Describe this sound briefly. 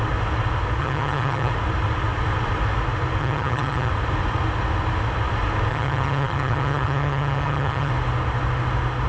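Air Tractor 502XP's PT6A turboprop engine and propeller running steadily in flight, heard from inside the cockpit as a loud, unbroken drone with a deep rumble.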